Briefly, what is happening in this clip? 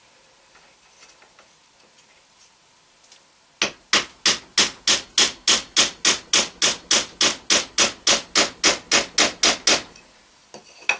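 Hammer striking a wooden block to drive a new front bushing into the nose of a Chevy starter housing.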